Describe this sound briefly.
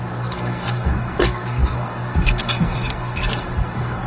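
Metal binder clips being clipped onto and adjusted on a small MDF dollhouse bench: a few sharp clicks scattered among the rubbing and scraping of handling, with a longer rub late on. A steady low hum runs underneath.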